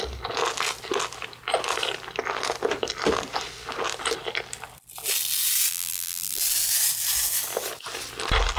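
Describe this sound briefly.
Close-miked chewing of a lettuce wrap of fermented skate, boiled pork and kimchi (hongeo samhap), with steady crunching bites.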